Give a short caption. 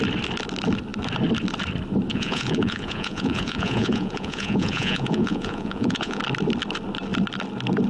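Raindrops striking the vehicle the camera sits in, a dense run of small ticks over a steady rush of wind with gusty low swells.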